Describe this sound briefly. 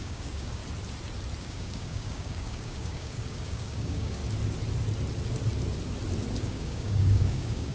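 Steady rain hissing on a wet surface, with low rolls of thunder.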